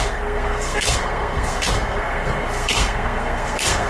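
Five sharp taps about a second apart: trading cards being set down on a table one after another.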